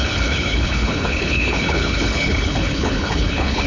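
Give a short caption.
Freight train of open-top hopper cars rolling past close by: a steady heavy rumble with wheels clicking over the rail joints, and thin high squealing tones from the wheels above it.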